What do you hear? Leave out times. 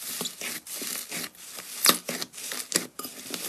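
Hands pressing and squishing slime, with trapped air popping out in quick, crackling clicks.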